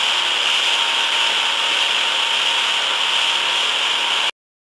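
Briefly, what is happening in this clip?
Outboard motor running steadily at speed on a small open boat, under a constant rushing noise.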